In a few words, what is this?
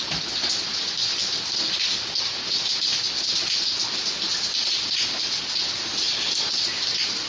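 animal call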